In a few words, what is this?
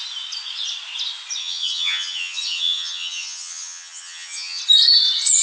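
bird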